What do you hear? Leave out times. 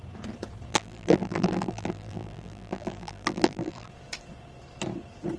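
Plastic baby bottles being handled on a countertop: a string of light clicks and knocks as the nipple caps are screwed on and the bottles are set down.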